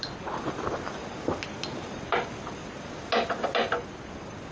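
Scattered light clicks and knocks of hands handling a sliding compound miter saw and tools. The loudest are three sharp clicks about two, three and three and a half seconds in.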